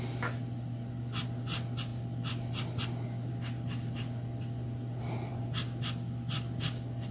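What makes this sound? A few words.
marker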